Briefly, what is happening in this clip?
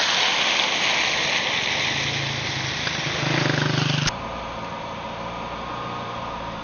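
Road traffic: a steady hiss with a vehicle engine running.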